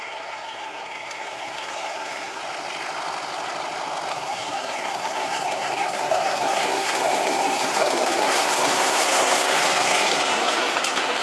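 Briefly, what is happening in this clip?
Class 33 diesel locomotive running, its engine growing steadily louder as it approaches and passes.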